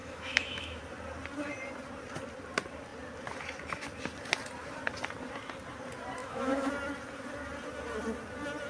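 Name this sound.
honeybees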